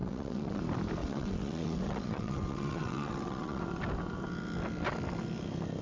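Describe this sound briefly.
Small motorcycle and scooter engines running while riding, heard from the moving bike.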